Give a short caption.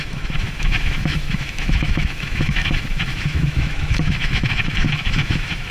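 Mountain bike rattling and knocking as it rolls fast over a rough dirt forest trail, with a low wind rumble on the microphone.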